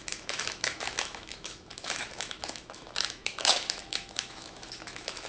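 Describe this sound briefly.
Crinkly blind-bag toy wrapper crackling in the hands as it is picked up and pulled open, in quick irregular crackles.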